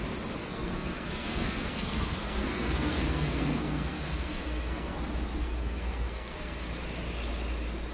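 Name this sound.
motorcycle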